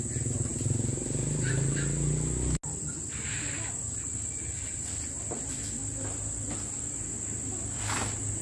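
Insects chirring in a steady high-pitched drone, with a low murmur underneath. The sound cuts out for an instant about two and a half seconds in.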